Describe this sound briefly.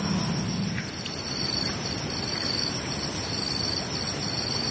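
Steady high-pitched insect chorus, a continuous shrill drone, with a few faint short chirps.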